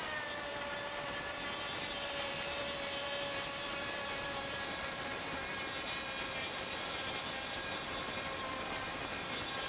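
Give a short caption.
Makita 40V XGT brushless rear-handle 7-1/4-inch circular saw making one long, continuous rip cut along a board. The motor's whine holds steady under load with slight dips in pitch, and the saw is running warm after repeated back-to-back cuts.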